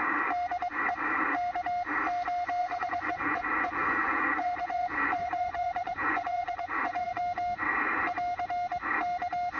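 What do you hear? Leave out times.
Ham radio transceiver's speaker receiving on 40 meters: a steady mid-pitched tone switching on and off in irregular short and long pulses, each pulse carrying a rush of static.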